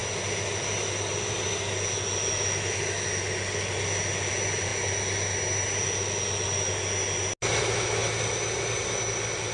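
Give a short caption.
Single-engine Piper light aircraft's piston engine and propeller droning steadily, heard from inside the cockpit during final approach and touchdown.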